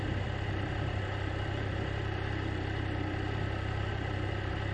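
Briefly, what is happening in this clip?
Triumph Trident three-cylinder motorcycle engine idling steadily.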